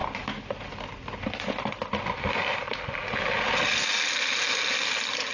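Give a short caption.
Whole coffee beans rattling as they are poured from a bag into a grinder hopper.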